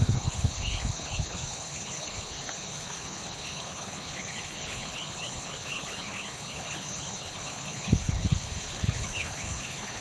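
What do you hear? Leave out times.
Forest ambience.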